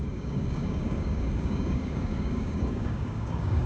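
London Underground Piccadilly line train running, heard from inside the carriage as a steady low rumble with a fainter hiss of track noise above it.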